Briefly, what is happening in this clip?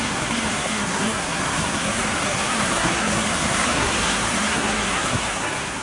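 Street traffic noise.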